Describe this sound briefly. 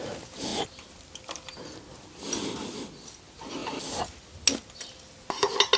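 Screwdriver scraping and levering against the aluminium cylinder-head cover of a Yamaha Virago 535, stuck on with gasket sealer, giving scattered scrapes and clicks.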